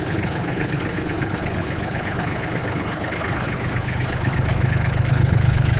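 Yanmar F22D compact tractor's diesel engine idling smoothly and evenly, freshly started. It gets a little louder near the end.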